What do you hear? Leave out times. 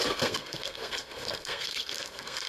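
Knife slitting packing tape along a cardboard box, with crackling tape rips and cardboard scraping in irregular short bursts.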